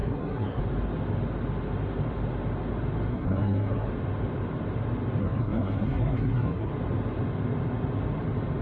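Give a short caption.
Steady low rumble of a car driving on the road, heard from inside the cabin: engine and tyre noise.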